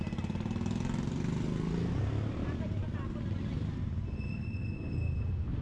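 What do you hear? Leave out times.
Street ambience of motorcycles, tricycles and cars with steady engine rumble, and people's voices in the background.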